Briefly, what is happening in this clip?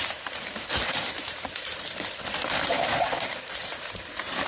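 Dry palm-leaf thatch rustling and crackling as it is pulled off a roof frame and handled, in irregular clusters of crackles.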